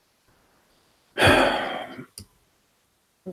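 A man's single sigh into the microphone about a second in, a breath out that fades within a second, followed by a faint click; otherwise near silence.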